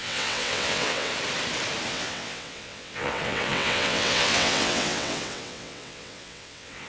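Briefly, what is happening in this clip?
Small sea waves breaking on a beach and washing up the shore.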